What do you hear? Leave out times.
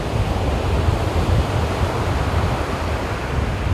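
Rough sea surf breaking on a beach, a steady roar that swells and ebbs as the waves come in, with wind rumbling on the microphone.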